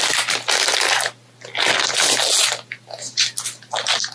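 Clear plastic packaging of a cross-stitch kit crinkling as it is handled. It comes in two longer rustles, then several shorter crackles.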